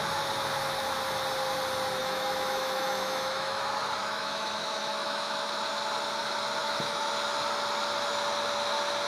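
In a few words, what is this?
angle grinder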